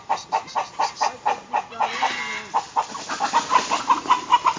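A chicken clucking in a rapid run of short, evenly spaced clucks, about four to five a second, growing louder near the end.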